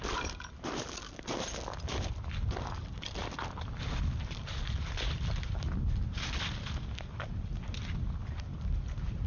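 Footsteps on gravel and on a dirt path covered in dry leaves, many irregular steps over a steady low rumble.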